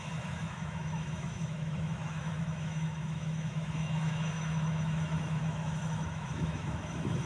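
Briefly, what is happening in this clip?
Airbus A320-214's CFM56-5B turbofan engines running during the take-off roll: a steady low drone under a broad rushing noise.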